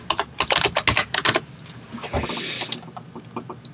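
Computer keyboard typing: a quick run of keystrokes lasting about a second and a half as a password is entered, then a few scattered, quieter clicks.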